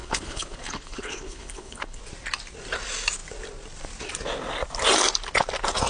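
Close-miked eating: wet chewing and biting with many small clicks and smacks, then a louder slurp about five seconds in as food is sucked in from a bowl of broth.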